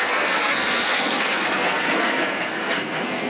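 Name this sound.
jet aircraft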